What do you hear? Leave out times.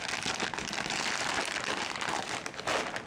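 Plastic and anti-static packaging bags crinkling and rustling as parts are handled and unwrapped.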